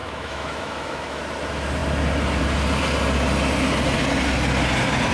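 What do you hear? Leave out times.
A car driving past on a flooded road.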